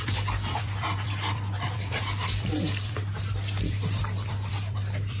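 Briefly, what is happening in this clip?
Dogs panting.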